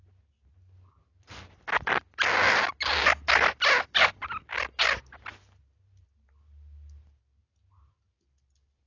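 Flying squirrel calling: a rapid run of about a dozen harsh, noisy chirps over some four seconds, loudest in the middle.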